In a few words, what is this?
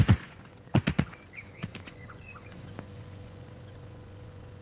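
horse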